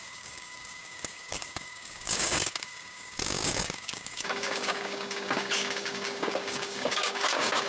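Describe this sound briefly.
Workshop handling sounds.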